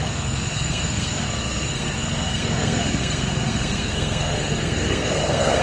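DJI Mavic Pro quadcopter hovering overhead, its propellers giving a steady whine over a low hum. The pitch holds even: the drone is holding position rather than following.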